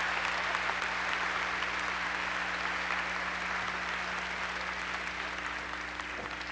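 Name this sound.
applause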